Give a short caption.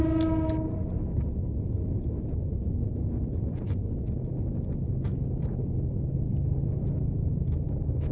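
Steady low rumble of engines and traffic.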